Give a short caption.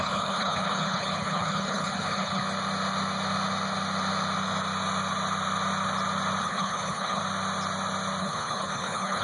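Farm tractor engine running steadily under load, towing a trailed hay mower as it cuts grass, with the steady drone of the running cutter underneath.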